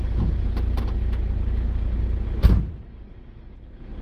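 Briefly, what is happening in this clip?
A van's rear tailgate being lowered and shut.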